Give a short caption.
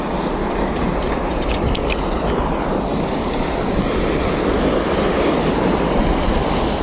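Steady wind rumbling on the microphone over the wash of the sea, slowly growing louder, with a few faint clicks.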